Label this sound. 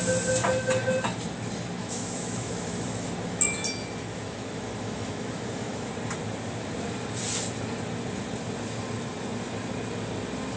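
subway train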